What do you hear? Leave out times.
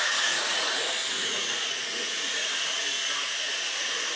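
Syma X1 mini quadcopter in flight, its four small electric motors and propellers making a steady high-pitched whine with a light wavering in pitch as it is steered.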